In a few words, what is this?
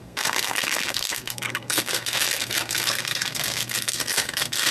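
card pack wrapper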